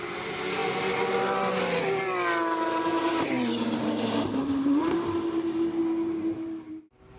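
Sports cars accelerating past on a race-track straight. Their engine note climbs in pitch, drops sharply about three and a half seconds in as they go by, then holds a steady tone before cutting off abruptly near the end.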